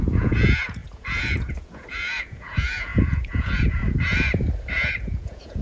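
Crows cawing from their nest: about eight harsh caws in a steady series, roughly one every 0.7 seconds, over a low rumble.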